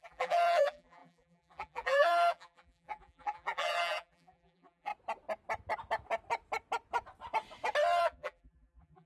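Indian game rooster giving four short, loud calls, each about half a second long, with a run of quick clucks in the last few seconds.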